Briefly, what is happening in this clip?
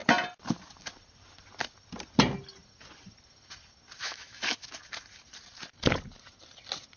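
Husks being peeled off boiled corn cobs by hand, crackling and tearing in irregular bursts, with a few knocks.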